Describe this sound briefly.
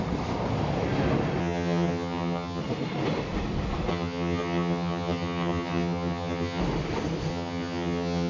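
JR Freight EF210-901 electric locomotive and its train of Koki container wagons passing at speed.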